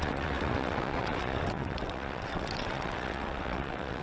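Steady wind rush buffeting a helmet-mounted action camera's microphone while riding a road bike at speed, with a few faint clicks.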